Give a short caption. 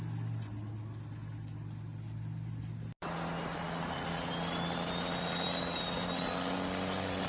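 Diesel truck engines running, heard as a steady low rumble across several short clips.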